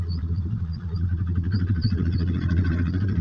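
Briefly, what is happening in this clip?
Auto-rickshaw's small engine running as it drives along, heard from inside the open cab as a steady low rumble.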